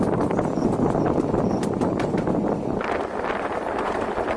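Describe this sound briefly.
Passenger train running on rails, heard from an open window: a steady rumble and rush of air with clicks of the wheels over the track.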